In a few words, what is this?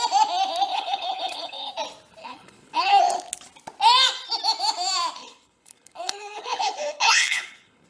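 baby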